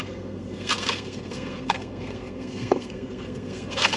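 Fast-food eating sounds: chewing and the crinkle of paper food wrappers, a few short sharp crackles and clicks about a second apart, over a steady low hum.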